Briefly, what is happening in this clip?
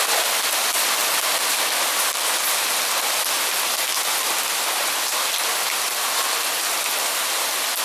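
Light rain falling steadily: an even hiss with many small, sharp drop ticks scattered through it.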